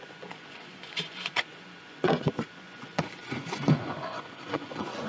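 Small parts and plastic polarizing film being handled on a tabletop: scattered light clicks and taps, the loudest about two seconds in, over a faint steady hum.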